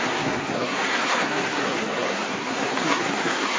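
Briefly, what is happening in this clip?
Wind-driven lake waves lapping and splashing against a rocky shoreline in irregular surges, with wind gusting across the microphone.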